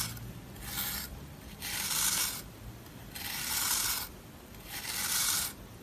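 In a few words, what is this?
soap scraping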